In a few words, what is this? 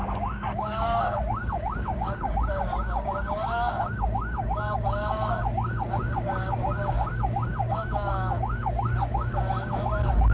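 siren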